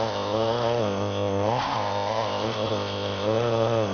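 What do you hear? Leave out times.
ZimAni 450 two-stroke gasoline chainsaw cutting into the trunk of a standing spruce during felling.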